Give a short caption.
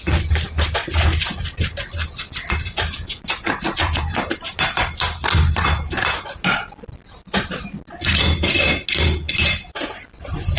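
Irregular scratching and clicking of a brush and small tool worked over a metal toothed pulley.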